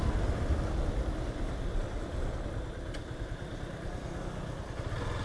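Motorcycle engine running while riding, mixed with steady wind rumble on the camera's microphone.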